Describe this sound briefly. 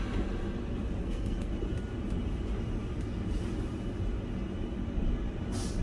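Passenger train carriage rolling slowly along the rails, heard from inside the car: a steady low rumble.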